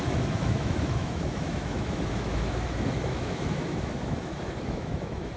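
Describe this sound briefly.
GAZ-66 off-road truck driving through shallow water and broken ice, engine running under load with heavy splashing and slush.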